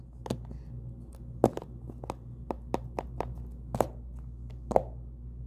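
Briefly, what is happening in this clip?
Clear plastic ear-tip cases and paper cards handled on a wooden table: irregular sharp clicks and taps as the cases are picked up and set down, over a steady low hum.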